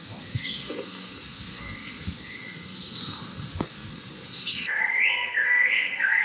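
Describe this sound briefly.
Wild birds singing and chirping.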